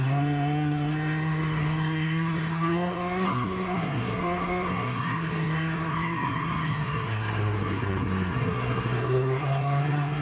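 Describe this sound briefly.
Snowmobile engine running under way, heard from the seat, its pitch rising and falling as the throttle is opened and eased.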